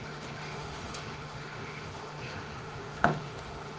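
Pot of water at a rolling boil, bubbling steadily and faintly, with a single short knock about three seconds in.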